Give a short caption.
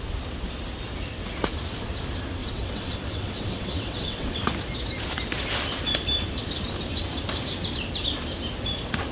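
Stinging nettle stems being cut with a hand sickle and the leaves rustling as gloved hands gather them, with a few sharp snaps of stems.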